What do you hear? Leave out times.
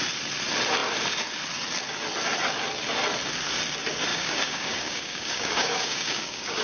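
Hamburger patties sizzling on a grill grate over open flames: a steady hiss with many small crackles as fat drips into the fire and flares up.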